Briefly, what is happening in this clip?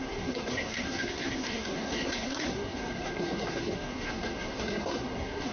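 Steel ladle and spatula clanking and scraping against an iron wok as shredded vegetables are stir-fried, over the steady rushing noise of a high-flame wok burner.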